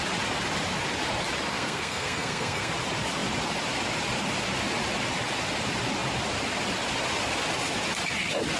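Steady hiss of a heavy rainstorm with strong wind. Several sharp knocks come near the end, the loudest about half a second before it.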